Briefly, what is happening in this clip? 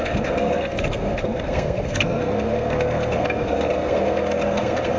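Off-road race vehicle's engine heard loud inside the cockpit, running hard with its pitch rising and falling as the throttle changes. Frequent knocks and rattles from the vehicle running over a rough dirt track.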